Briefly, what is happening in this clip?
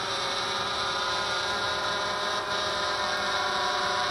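Walkera QR X350 Pro quadcopter's brushless motors and carbon propellers running in hover, a steady many-toned whine that wavers slightly in pitch.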